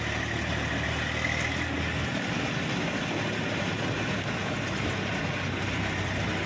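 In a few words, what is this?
backhoe loader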